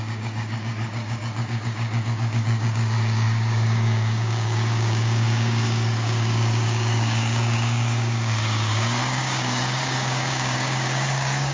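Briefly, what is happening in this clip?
International Harvester pulling tractor's diesel engine running flat out under full load while dragging the weight sled, growing louder as it comes down the track.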